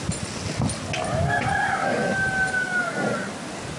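A rooster crowing once, faintly: one long call of about two seconds that holds its pitch and then trails off. A few faint clicks come just before it.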